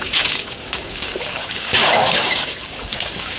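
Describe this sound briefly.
African elephants drinking and wading in a shallow waterhole: irregular splashing and sloshing of water as trunks and feet move through it.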